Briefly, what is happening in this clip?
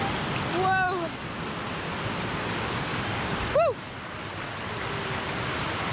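Shallow river water rushing steadily over flat sandstone ledges and small cascades. Brief high voice exclamations come through a few times, with short dropouts between edited clips.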